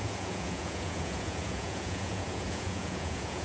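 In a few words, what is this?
stream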